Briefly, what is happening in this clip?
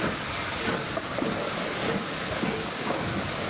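Steam locomotive 34027 Taw Valley, a rebuilt Bulleid West Country class Pacific, hissing steadily as steam escapes around its cylinders.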